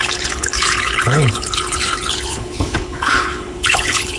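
Water poured from a pitcher into a glass bowl of raw chicken wings, splashing and trickling as the bowl fills for a baking soda soak. A short vocal sound about a second in.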